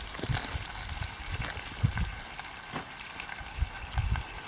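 Scattered light clicks and scrapes of a knife against a metal pan while meat is cut and eaten, with a few low thumps.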